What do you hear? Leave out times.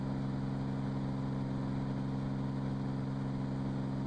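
Cirrus SR22's six-cylinder Continental IO-550 engine and three-blade propeller running at climb power, heard inside the cockpit as a steady, unchanging low hum.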